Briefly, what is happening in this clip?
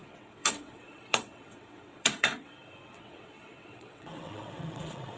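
Crockery and utensils clinking.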